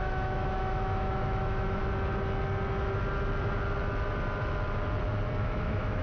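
Spec Miata race car's four-cylinder engine running hard at high revs, its pitch easing slowly downward, over a heavy, loud rumble of wind and road noise.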